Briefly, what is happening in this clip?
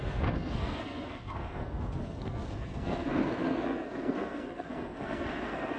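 Snowboard sliding and scraping over groomed snow during a run, mixed with wind rushing over the microphone.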